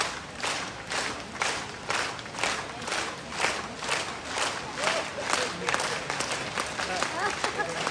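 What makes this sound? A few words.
crowd applause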